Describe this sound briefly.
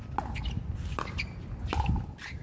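Pickleball paddles striking a hard plastic pickleball in a fast rally.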